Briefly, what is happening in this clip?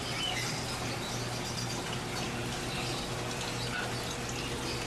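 Pet-shop room sound: a steady low hum and water noise from running fish-tank equipment.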